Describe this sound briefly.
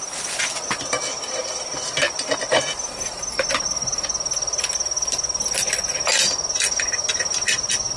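Insect, likely cricket, trilling: a steady, rapidly pulsing high-pitched sound.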